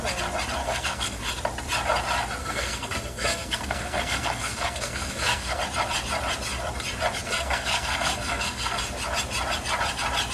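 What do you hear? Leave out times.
A spoon stirring and scraping around a metal saucepan on the stove, continuous.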